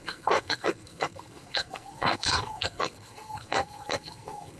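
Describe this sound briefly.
Close-miked eating sounds of rice and prawn curry: wet chewing, lip smacks and crunchy bites in quick, irregular clicks, with two short pauses.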